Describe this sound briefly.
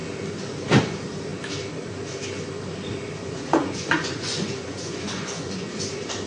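A few sharp clicks and knocks from wires and small tools being handled on a tabletop.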